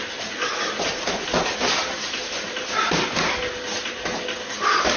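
Gloved punches and kicks landing during close sparring: a quick, irregular series of thuds and slaps, with feet shuffling on the mat floor.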